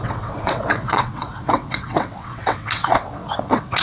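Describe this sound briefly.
Close-miked chewing and crunching of crisp raw lettuce leaves and fresh herbs in a wrap.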